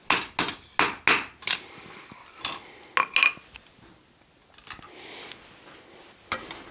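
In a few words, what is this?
hammer on anvil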